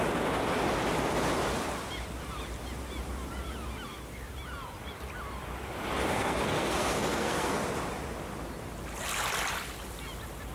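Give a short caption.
Gulf of Mexico surf.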